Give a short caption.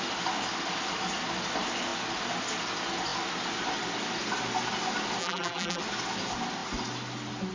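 Water running steadily from a ceiling-mounted rainfall shower head, its spray hissing down onto the shower's tiled floor.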